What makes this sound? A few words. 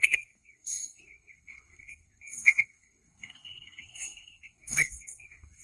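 bulbul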